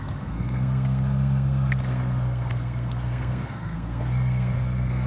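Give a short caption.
Jeep Cherokee XJ's engine running at low revs as it crawls up a rocky trail in low gear.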